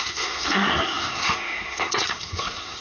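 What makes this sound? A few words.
cleaver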